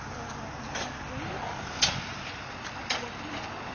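A steady low engine hum, with sharp ticks about once a second from footsteps while walking.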